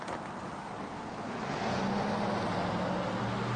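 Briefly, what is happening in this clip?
A motor vehicle driving past.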